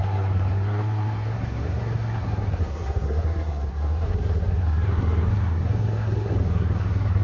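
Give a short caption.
CFMoto ZForce 950 Sport side-by-side's V-twin engine running, its speed rising and falling as the machine is driven up onto a tilted utility trailer.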